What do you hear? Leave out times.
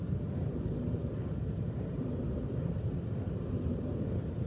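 Car wash air dryers running: electric-motor centrifugal blowers give a loud, steady roar of rushing air, heard from inside the car. The roar swells somewhat in the later part.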